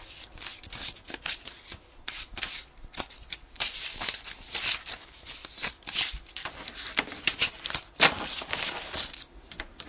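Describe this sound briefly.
Paper banknotes being handled and sorted by hand: irregular rustling and crinkling with quick flicks and snaps of the bills.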